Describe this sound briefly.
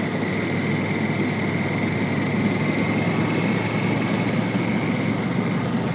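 Yamaha VMAX1200's V4 engine running steadily under way, mixed with heavy wind rush over the onboard microphone. A thin, steady whistle sits above it.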